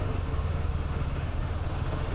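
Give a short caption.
KTM 390 Adventure's single-cylinder engine running as the bike is ridden along a dirt trail, the revs rising and falling.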